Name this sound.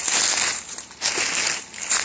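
footsteps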